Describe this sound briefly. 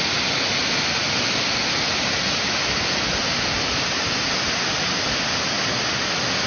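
Steady rush of a waterfall and the flowing mountain stream below it, an even hiss of water that does not change.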